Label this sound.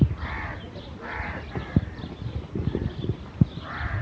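crow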